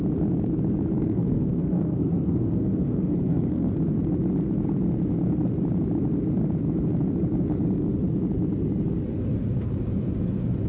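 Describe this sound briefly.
Steady low rumble of an airliner cabin in flight, the engine and airflow noise heard through the fuselage.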